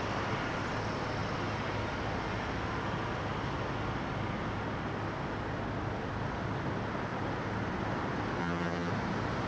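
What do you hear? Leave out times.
Steady freeway traffic noise, an even rushing sound with a faint low hum underneath.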